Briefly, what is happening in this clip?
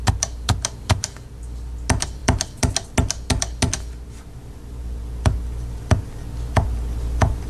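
Keystrokes on a Leopold FC660C's Topre capacitive rubber-dome switches.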